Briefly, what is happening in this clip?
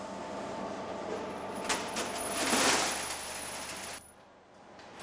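Bolt-packing machinery running with a steady metallic rattle of steel bolts tumbling and clinking as they are tipped and fed along.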